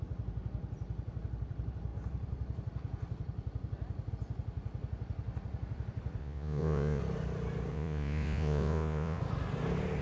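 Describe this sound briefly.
Small motorcycle engine idling close by with a fast low pulse.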